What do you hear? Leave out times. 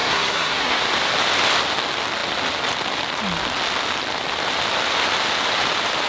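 Heavy rain pouring onto the tent fabric, heard from inside as a steady, dense hiss.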